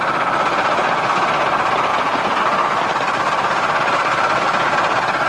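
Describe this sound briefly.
A miniature steam locomotive running along a ride-on miniature railway, heard from on board, with a rapid steady beat.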